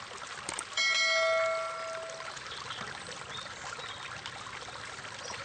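An enamelled metal lid set down on a cooking pot, clanking once about half a second in and ringing like a bell as it fades over a second or so. Steady running water goes on underneath.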